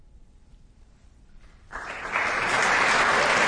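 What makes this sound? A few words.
audience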